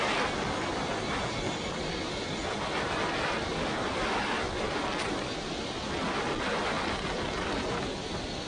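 CFMoto CForce 800 ATV's V-twin engine running steadily while riding, mixed with wind noise on the microphone.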